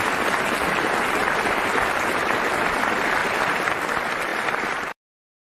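Large concert audience applauding, a dense steady clapping that cuts off suddenly about four and a half seconds in, leaving silence.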